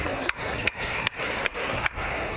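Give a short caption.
Table tennis rally.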